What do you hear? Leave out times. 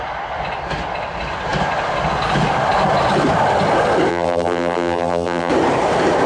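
285 series Sunrise Izumo sleeper train passing at high speed, about 110 km/h: the rush of wheels on rail with rapid clickety-clack over the rail joints.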